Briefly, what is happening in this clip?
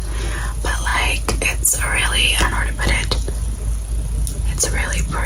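Soft close-up whispering, with a few sharp clicks scattered through it.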